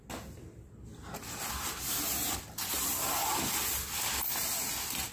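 Polystyrene foam packing rubbing and scraping as it is pulled apart and lifted off a boxed scale: a rustling hiss that starts about one and a half seconds in, with small clicks and one sharp click a little after four seconds.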